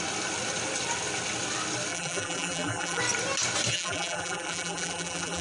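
A steel ladle scooping boiled chickpeas and their water out of a steel pot, with two sharp metal clinks close together about three seconds in, over a steady low hiss.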